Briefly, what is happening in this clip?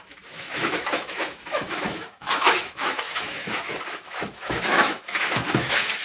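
Latex 260 modelling balloon squeaking and rubbing as it is squeezed and twisted into bubbles and pinch twists, in spells broken by brief pauses.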